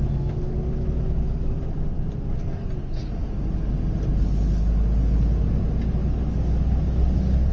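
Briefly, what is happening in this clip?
A Volvo FH16 750's 16-litre straight-six diesel pulling steadily at 44 tonnes, heard from inside the cab as a continuous low drone with road noise. A faint whine in the drone settles at different pitches a few times.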